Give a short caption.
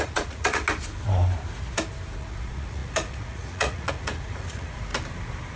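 Sansui AU-D607F amplifier's rotary selector knobs being turned through their detents.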